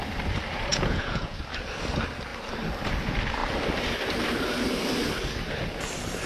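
Wind buffeting the microphone of a bike-mounted camera as a mountain bike rolls fast down a dirt trail, with a steady rumble from the tyres and frame and frequent knocks and rattles over bumps.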